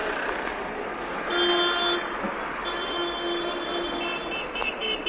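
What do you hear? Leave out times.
Busy street traffic runs steadily underneath indistinct voices.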